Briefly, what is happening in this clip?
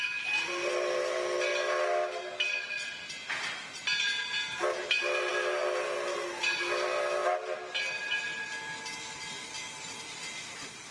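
Steam locomotive sounding its chime whistle in four blasts.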